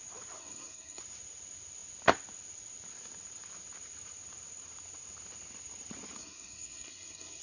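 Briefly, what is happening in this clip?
Steady high-pitched drone of insects in summer woods, with a few sharp clicks and knocks of camping gear being handled.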